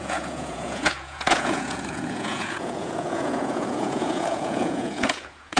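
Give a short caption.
Skateboard rolling on rough asphalt, its wheels rumbling, broken many times by sharp clacks of the tail popping and the board slapping and clattering on the ground as tricks are tried and missed.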